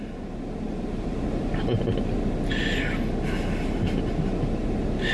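Steady low rumble of car cabin noise, with a few brief faint sounds about one and a half and two and a half seconds in.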